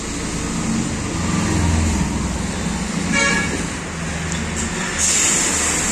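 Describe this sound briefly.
Road traffic rumbling outside.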